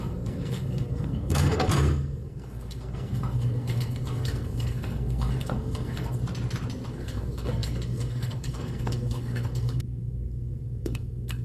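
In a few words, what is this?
door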